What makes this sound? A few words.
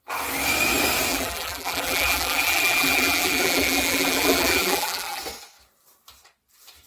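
electric knife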